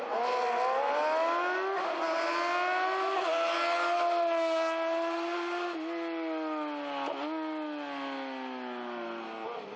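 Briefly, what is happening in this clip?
Hillclimb race car engines revving hard one after another, climbing in pitch through the gears and dropping back at each shift and lift.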